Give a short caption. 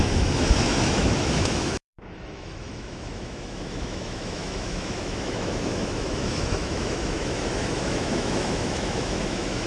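Ocean surf washing and breaking against the rocks, with wind buffeting the microphone.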